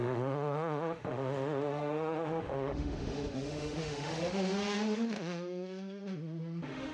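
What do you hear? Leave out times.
Small rally cars, including a Renault Clio and a Peugeot 208, passing one after another at full throttle on a stage. Each engine rises in pitch and drops back several times as the driver shifts up through the gears.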